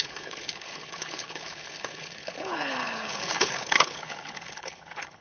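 Hard plastic wheels of a child's Spider-Man Big Wheel tricycle rolling over pavement: a steady rolling noise with scattered clicks, fading away near the end.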